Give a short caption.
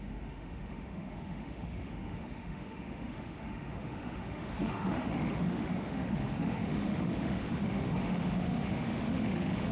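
An ETR 425 Jazz electric multiple unit arriving at an underground platform. Its rumble builds as it comes out of the tunnel.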